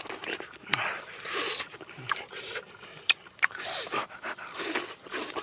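Person eating noisily: irregular chewing and slurping with sharp mouth clicks and breathy bursts between bites.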